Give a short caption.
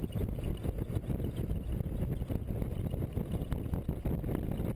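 Steady low rumble of a vehicle travelling at road speed, mixed with wind buffeting on the onboard microphone.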